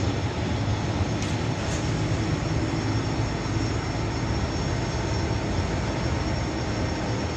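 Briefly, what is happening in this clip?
Interior noise of a Volvo B12BLEA articulated bus under way: its diesel engine running steadily beneath road and tyre noise.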